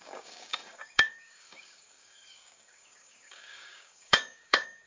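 Blacksmith's hammer striking hot steel rebar on an anvil, each blow ringing on a clear high tone. There is one blow a little over a second in, then three quick blows near the end as the rebar is drawn out square to a point.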